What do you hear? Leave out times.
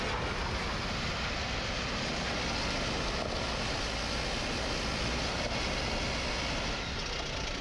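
2005 New Holland LB90-B backhoe loader's diesel engine running steadily and loudly as the machine digs into a dirt pile with its front loader bucket and drives.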